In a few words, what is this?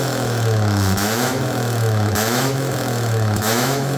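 car exhaust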